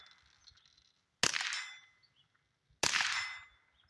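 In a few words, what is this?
suppressed rifle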